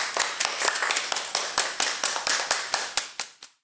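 A small group clapping hands in a steady rhythm, about four to five claps a second. The clapping fades and stops just before the end.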